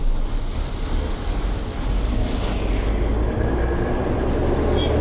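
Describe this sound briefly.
Truck engine and road noise running steadily inside the moving truck's cab.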